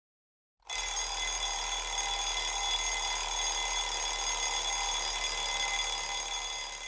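Chrome twin-bell alarm clock ringing continuously. The ring starts about half a second in and dies away near the end.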